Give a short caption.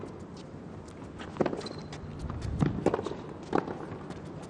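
Tennis ball hit back and forth in a rally on a hard court.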